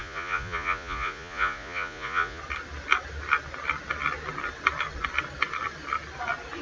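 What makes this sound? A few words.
ticking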